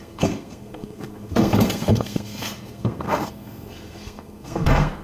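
Knocks and rustles of a covered bowl of dough being put back onto a refrigerator shelf, then a louder, heavier thump near the end as the fridge door shuts.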